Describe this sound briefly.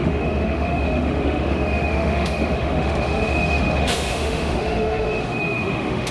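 EMD GP60 diesel locomotive running as it pulls a cut of boxcars past at low speed. Wheel flanges squeal in wavering tones that slide up and down, with scattered clicks and knocks from the wheels and cars.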